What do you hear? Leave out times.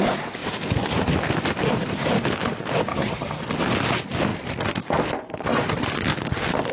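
Rustling and crinkling of modular power-supply cables and their fabric storage bag being handled, with many small clicks and scrapes.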